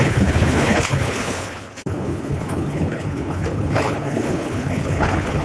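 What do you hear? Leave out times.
Wind buffeting the microphone over open water, with a steady low rumble and the wash of water.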